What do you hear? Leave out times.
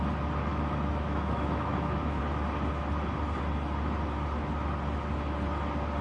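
Running sound of a JR East E531 series electric train at speed, heard inside a motor car.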